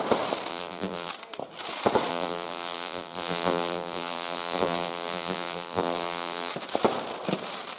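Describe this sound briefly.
Consumer fireworks firing in quick succession: many sharp launch pops and small bangs at irregular intervals over a steady crackling hiss from burning stars and comet tails.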